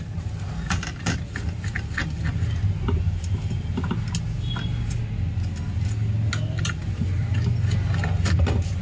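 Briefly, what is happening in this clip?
Scattered small clicks and scrapes of a screwdriver and metal parts as a laptop's heatsink and fan assembly is worked loose from the motherboard, over a steady low hum.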